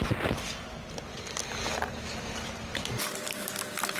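Butter slime being squished and stretched by hand: a few dull thumps in the first half-second, then faint sticky clicks and small pops as it is kneaded.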